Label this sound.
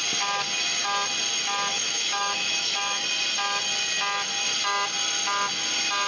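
CNC router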